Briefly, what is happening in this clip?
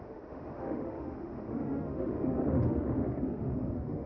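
Jet aircraft passing overhead.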